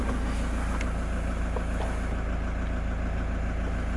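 Toyota Land Cruiser's 3.0-litre D-4D four-cylinder diesel idling steadily, heard from inside the cabin, with a light click about a second in.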